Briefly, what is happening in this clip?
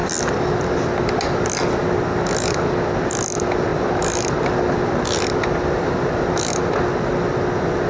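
Hand ratchet wrench clicking in short, irregular runs of strokes as small nuts are run down snug, over a faint steady hum.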